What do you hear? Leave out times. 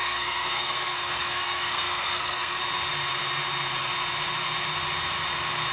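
Handheld power drill running steadily, its bit boring down into a wooden board, with a constant whine over the grinding of the bit in the wood.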